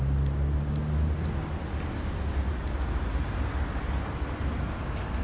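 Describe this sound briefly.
Road traffic on a city street.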